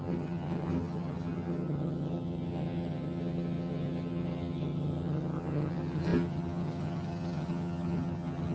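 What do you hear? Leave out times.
Eurosystem walk-behind grass mulcher running steadily as it cuts tall grass, its small engine under load, with scattered sharp clicks.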